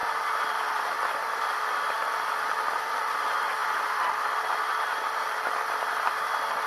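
USB rechargeable electric coffee grinder running steadily, grinding coffee beans: a constant motor hum with the beans rattling through the grinder.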